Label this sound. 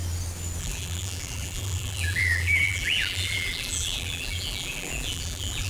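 songbird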